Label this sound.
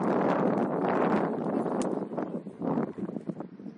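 wind noise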